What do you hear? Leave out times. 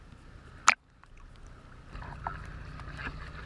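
Sea water splashing and sloshing around a camera held at the waterline, going under and coming back up, with many sharp splashes as the water slaps against it.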